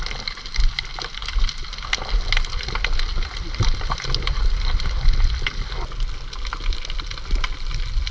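Water sloshing and splashing, with many irregular sharp clicks and ticks over a steady low rumble.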